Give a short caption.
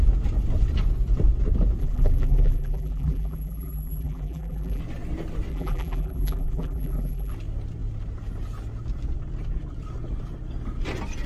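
Toyota FJ Cruiser's 4.0-litre V6 running at low revs while the truck crawls over a rough dirt track.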